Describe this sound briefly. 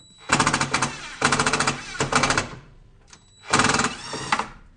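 Impact driver hammering in short bursts, backing out screws: a brief whine.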